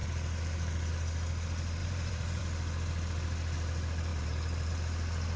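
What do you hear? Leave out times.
Yanmar compact diesel tractor running steadily at constant speed while driving a rotary cutter (bush hog) through pasture grass. It grows gradually louder as it comes closer.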